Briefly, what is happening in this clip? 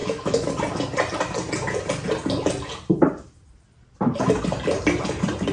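Water pouring from a plastic gallon jug into a stainless steel brew pot that already holds a gallon of water.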